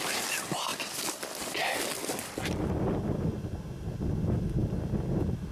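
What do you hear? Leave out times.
Close rustling and scuffing.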